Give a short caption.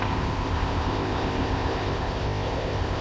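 Ford Focus RS Mk3's turbocharged 2.3-litre four-cylinder engine pulling the car along at road speed, with a steady low drone under tyre and wind noise.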